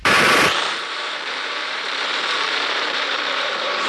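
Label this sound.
motorcycle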